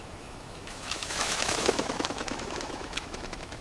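A dove's wings flapping rapidly as it flies off, a fluttering that starts about a second in and fades over the next two seconds.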